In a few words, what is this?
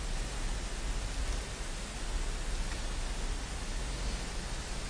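background noise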